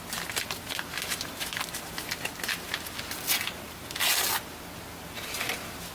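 Small paper packet of jerky cure crinkling and crackling in the hands as it is opened, with a louder rip about four seconds in and a few softer rustles after.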